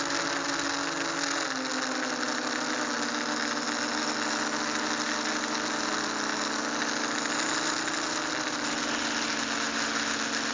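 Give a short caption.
F450 quadcopter's motors and propellers humming steadily, heard close up from the camera on board as the craft descends.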